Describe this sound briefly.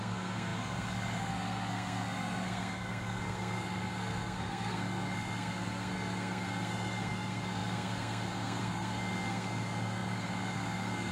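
Fire truck's diesel engine idling.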